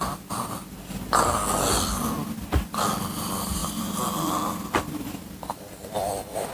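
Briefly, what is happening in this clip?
A man's raspy, throaty zombie-like groans, several drawn-out ones in a row with short pauses between.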